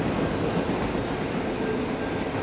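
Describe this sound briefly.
Freight cars of a mixed manifest train rolling past at speed: the steady noise of steel wheels on the rails, with a faint steady high tone running through it.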